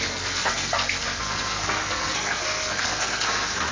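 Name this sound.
rain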